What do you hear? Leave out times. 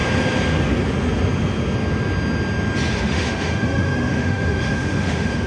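Diesel engine of a loaded fuel tanker truck running steadily at low speed, heard from inside the cab as the truck pulls up, with a faint steady high whine over the rumble.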